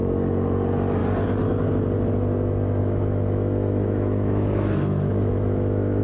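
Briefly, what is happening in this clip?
Motorcycle engine running under way.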